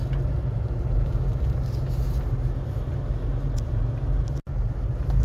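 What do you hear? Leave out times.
Steady low rumble of a car's engine and tyres as it drives slowly, heard from inside the cabin.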